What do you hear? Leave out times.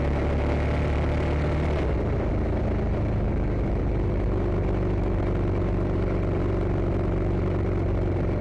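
Ducati 916's L-twin engine pulling at road speed.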